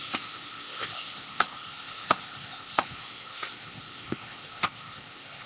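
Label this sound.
footsteps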